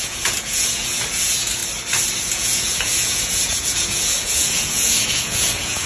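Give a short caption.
Drywall coated with joint compound being sanded by hand with a sanding pad, a continuous rasping hiss that breaks off briefly a few times.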